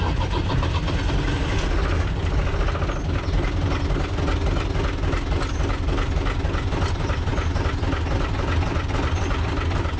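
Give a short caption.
Universal U445 tractor's diesel engine started with a flaming torch held at the air intake.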